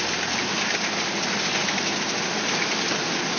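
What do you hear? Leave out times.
Chile pepper cleaning machine running with a load of peppers on its rotating rollers: a steady, even rushing noise with no rhythm or pitch.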